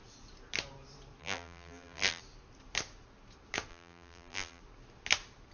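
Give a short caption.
Rigid plastic toploaders clicking against one another as a stack of encased trading cards is flipped through one card at a time.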